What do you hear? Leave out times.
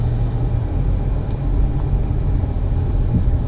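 Cabin noise of a 2004 Bentley Arnage T under way: a steady low rumble from its twin-turbocharged 6.75-litre V8 and the road, heard from inside the car.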